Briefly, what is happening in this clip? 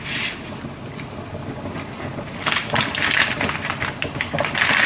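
Plastic spaghetti packet crinkling in several bursts as it is handled and opened, with dry spaghetti rattling against a steel stockpot as it goes into the water.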